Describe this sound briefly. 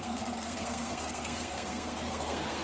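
Loud, steady idle of a drag-race 1970 Chevy Nova's engine, with other race cars idling alongside.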